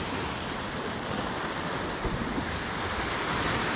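Sea surf washing and breaking over rocks at the shoreline: a steady rush of water.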